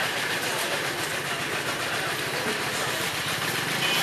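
Outdoor market ambience: indistinct voices over a steady low engine-like hum, with no single sound standing out.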